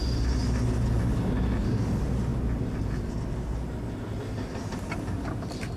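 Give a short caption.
Double-stack intermodal freight cars rolling past.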